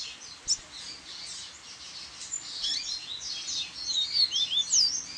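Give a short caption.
Double-collared seedeater (coleiro) singing.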